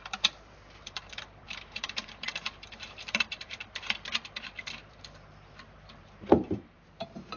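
Rapid light metallic clicks and clinks of small metal parts being handled, a metal flask cap and a brass camping stove, through the first half. A single duller knock about two-thirds of the way in, then a few more scattered clicks.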